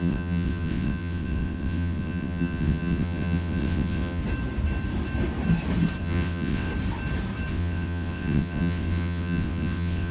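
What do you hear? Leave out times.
Freight train cars rolling past close by: a steady low rumble of the cars with scattered clacks of the wheels over the rail joints, and a faint steady high tone throughout.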